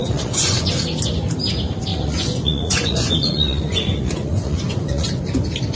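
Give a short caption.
Birds chirping, several short high chirps, over a steady low background rumble, with scattered light clicks.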